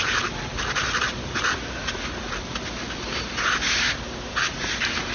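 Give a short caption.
Felt-tip marker drawing on sketchbook paper.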